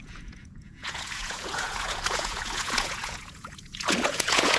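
A hooked speckled trout thrashing and splashing at the surface beside a kayak, in a rapid irregular patter of splashes that is loudest near the end.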